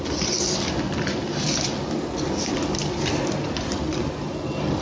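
Plastic basket-weaving wire rustling and ticking faintly as strands are pulled and threaded through the weave by hand, over a steady low background hum.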